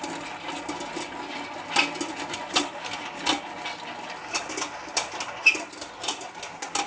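Stand mixer switching on at medium speed about a third of half a second in, its motor humming steadily while the dough hook kneads bread dough and knocks it repeatedly against the stainless steel bowl.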